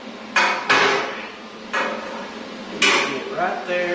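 Steel roll-cage tubing knocking against the cage as the halo tube is worked into place: four sharp metallic knocks, each with a short ring, spaced about a second apart.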